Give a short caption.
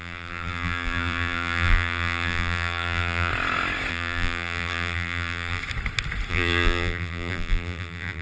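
ATV engines running and revving, the pitch rising and falling a few times early on, with a rumbling, knocking ride noise throughout.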